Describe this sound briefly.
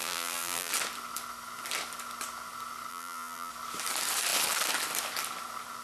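Plastic wrap on a pack of toilet paper rolls crinkling as it is handled and turned over. It comes in short bursts.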